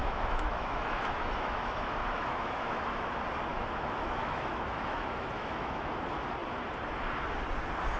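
Steady rushing roar of jet airliner engines across the airfield, even throughout, with no single aircraft passing close.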